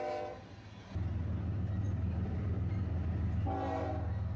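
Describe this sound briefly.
Norfolk Southern diesel freight locomotives sound their multi-chime air horns in several long blasts while passing close by, over the deep rumble of the engines and rolling train.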